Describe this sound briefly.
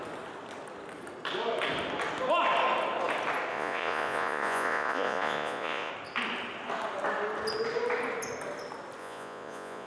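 A table tennis ball being struck by rubber-faced rackets and bouncing on the table during rallies: a string of sharp clicks and pings. It plays in a large sports hall with people talking in the background.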